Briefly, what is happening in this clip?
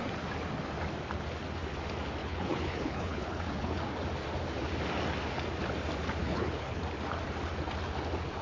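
Steady wind rumbling on the microphone, mixed with the wash of choppy sea water.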